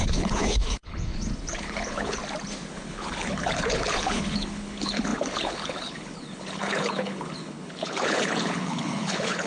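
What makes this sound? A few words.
wading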